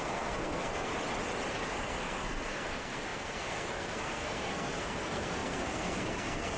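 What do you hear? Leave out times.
Ocean surf washing steadily.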